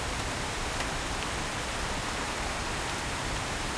rain in a city park 01
light rain in a city park with trees. MS mic technique.